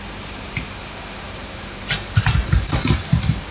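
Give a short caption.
Computer keyboard being typed on.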